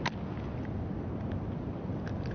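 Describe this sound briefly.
A few sharp clicks of a small plastic find box being opened and snapped shut.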